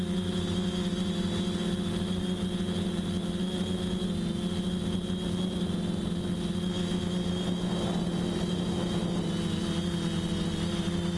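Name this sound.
quadcopter drone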